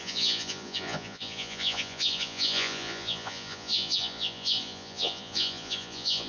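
Small birds chirping in the background: a steady run of short, high, falling chirps, faint throughout. A single sharp click about a second in.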